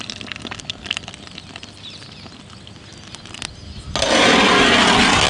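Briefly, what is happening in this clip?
Thick dragon fruit jam boiling and spluttering in a large metal pot over a wood fire: a loud, dense bubbling.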